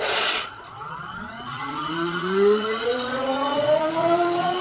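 A 2.2 kW water-cooled high-frequency CNC spindle, driven by a VFD, spinning up from standstill: a whine with several overtones rises steadily in pitch for about four seconds, then holds at a loud, steady high pitch at full speed. It runs dry, without its cooling water. A short burst of hiss comes just before it starts to turn.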